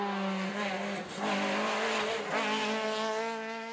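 Peugeot 208 R2B rally car's 1.6-litre four-cylinder engine running hard at high revs as the car passes. The note dips briefly twice, about a second and a half and two and a half seconds in, and fades away near the end.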